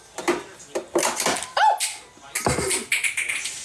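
Bottles and containers knocking and clattering as they are handled on a refrigerator's door shelves: a string of short knocks, with one heavier thump a little under three seconds in.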